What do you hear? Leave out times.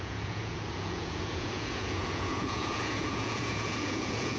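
Yellow Berlin U-Bahn small-profile train running past on steel rails with a steady rumble.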